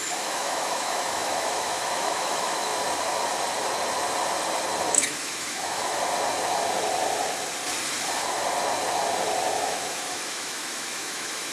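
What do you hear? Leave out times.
A 9 mm twist drill boring into F-1140 steel plate at about 800 rpm: a steady hissing cutting noise that breaks off briefly a few times.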